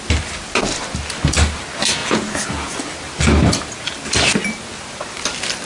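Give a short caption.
Cutlery and tableware clicking and knocking on a large metal serving tray, with a fork scraping a spread onto toasted bread. Scattered sharp clicks, with a few duller knocks.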